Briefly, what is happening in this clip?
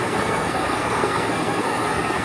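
Engine-driven mobile rice mill running: the engine and its belt-driven husking and polishing machines make a loud, steady mechanical noise that holds without change.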